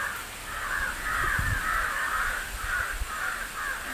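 Crows cawing over and over, several harsh caws a second in a continuous run, with a soft low thump about one and a half seconds in.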